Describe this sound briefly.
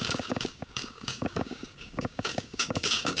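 Paintball markers firing.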